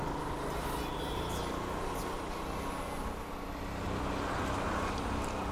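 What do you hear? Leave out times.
Road traffic: vehicle engines running steadily in city traffic, with a heavy low rumble.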